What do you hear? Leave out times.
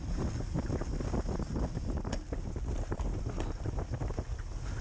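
Wind noise on the microphone of a moving dog sled, over sled runners scraping on packed snow, with irregular short knocks as the sled runs over the trail.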